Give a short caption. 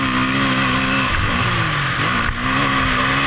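Dirt bike engine revving up and easing off over and over as the bike is ridden hard around a sand track, heard from a camera mounted on the bike, with a steady rush of wind noise over it.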